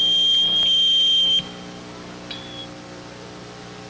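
Loud, steady high-pitched squeal of amplifier or PA feedback lasting about a second and a half, then a brief fainter squeal a second later, over a steady amplifier hum.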